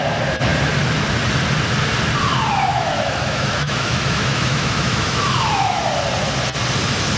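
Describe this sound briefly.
Blast furnace tapping: a loud, steady rushing noise with a low hum as molten iron runs from the taphole amid spraying sparks.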